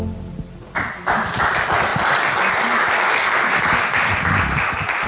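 A final electric keyboard chord dies away. About half a second in, the congregation starts applauding, and the applause fades near the end.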